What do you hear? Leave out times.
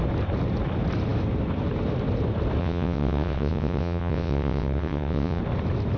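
Road vehicle travelling at speed, with heavy wind buffeting the microphone; a faint engine tone drifts up and down in pitch under the rush.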